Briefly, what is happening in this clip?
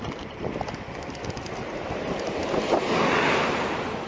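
Wind rushing over the microphone of a handlebar-mounted camera on a moving bicycle.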